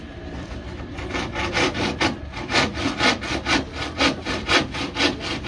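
Hand saw cutting through a wooden board in a steady run of quick, even back-and-forth strokes, starting about a second in.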